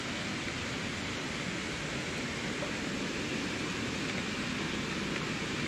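Muddy floodwater rushing and churning along a concrete channel after heavy rain, a loud, steady rushing noise. It cuts off suddenly near the end.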